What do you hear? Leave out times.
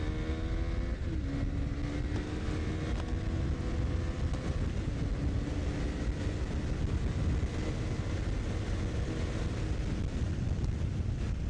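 KTM Duke 390's single-cylinder engine under hard acceleration, rising in pitch.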